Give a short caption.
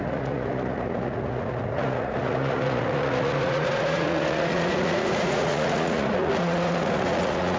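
Onboard sound of a Thunder Saloons racing car's engine at high revs, under race load. Its pitch climbs and drops repeatedly with throttle and gear changes.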